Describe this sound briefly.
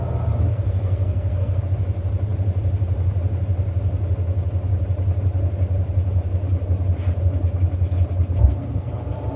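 Panasonic 16 kg top-load washing machine in its spin cycle, the drum full of sheets spinning at about 590 RPM: a steady low hum.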